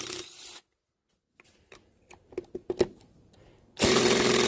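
Cordless impact driver on the Torx bolts of an ATV rear differential case: a short run at the start, then clicks and knocks as the socket is fitted onto a bolt. About four seconds in, the driver starts up loud and keeps running steadily.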